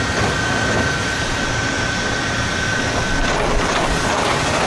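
Boston Dynamics' electric Atlas humanoid robot's motors whining steadily, then several clunks and footfalls starting about three and a half seconds in as it walks off.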